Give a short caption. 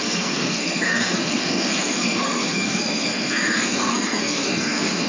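Outdoor ambience: a steady high-pitched insect drone.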